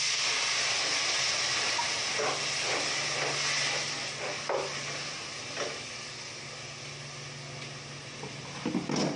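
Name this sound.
frying pan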